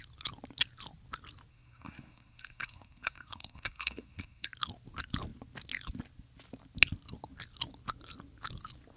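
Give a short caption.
Haribo Goldbears gummy candy chewed right at the microphones.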